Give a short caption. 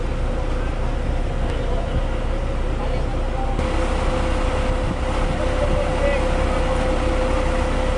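Concrete boom pump truck running steadily at work: a deep diesel engine drone with a constant high hum over it.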